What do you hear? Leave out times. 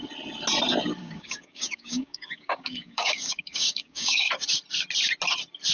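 A stainless-steel pot lid and wok clinking as the lid is handled.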